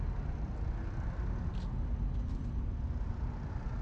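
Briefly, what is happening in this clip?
Road traffic: a steady low rumble of buses and cars running and idling, with a faint hiss now and then.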